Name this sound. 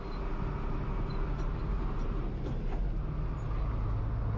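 tractor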